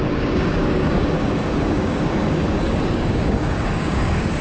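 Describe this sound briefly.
Steady jet-airliner noise on an airport ramp, a loud rumbling roar with a thin high turbine whine on top.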